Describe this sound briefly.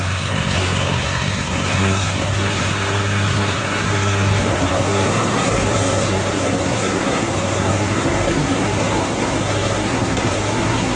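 Diesel engine of a New Holland Ghazi 65 hp tractor running steadily while belted to a wheat thresher.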